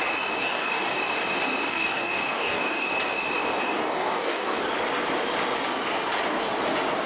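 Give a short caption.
New York City Subway L train running past on the station track, a steady loud rumble of steel wheels on rails with rail-joint clatter.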